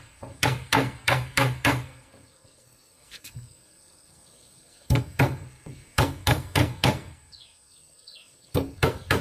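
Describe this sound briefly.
Hammer driving nails into wooden floor planks, in quick runs of several blows with pauses between runs. A steady high insect drone carries on underneath.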